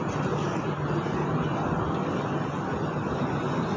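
Steady city background noise, a traffic hum heard from high up.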